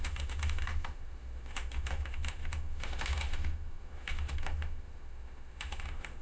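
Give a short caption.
Typing on a computer keyboard: quick runs of keystrokes broken by short pauses, over a steady low hum.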